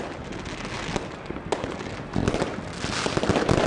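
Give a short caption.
New Year's Eve fireworks going off on all sides.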